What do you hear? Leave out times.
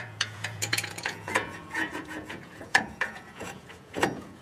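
Screwdriver and hands working metal parts of a drum brake at the wheel cylinder.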